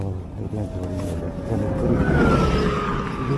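A road vehicle passes close by. Its noise swells to a peak a little past halfway, while a whining tone falls steadily in pitch as it goes past.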